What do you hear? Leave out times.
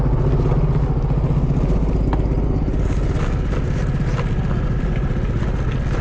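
A two-wheeler's engine runs steadily at low speed over a rocky off-road track, with scattered knocks and clatter from the stones.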